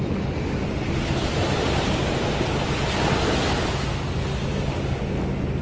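Ocean surf breaking and washing up a beach of sand and pebbles. One wave's wash swells about a second in and eases off again past the middle.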